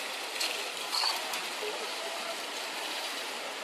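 Aerosol spray-paint cans in use: light clicks and clinks, with one short loud burst about a second in, over a steady hiss.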